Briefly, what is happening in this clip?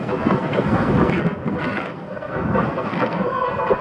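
Heavy wind buffeting on a camera mounted on the outside of a moving car, mixed with the car's road noise.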